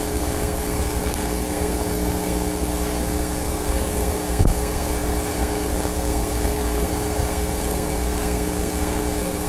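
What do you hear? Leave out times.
Steady electrical mains hum with faint hiss from the blank, unrecorded end of a videotape transfer.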